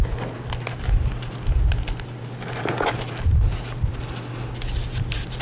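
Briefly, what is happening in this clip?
Hands pressing and crushing gym chalk in a tub of chalk powder: soft crunching and crumbling with irregular dull thumps, and a few sharper crackles as chunks break.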